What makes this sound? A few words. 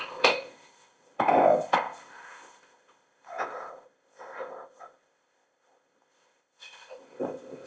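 hand plane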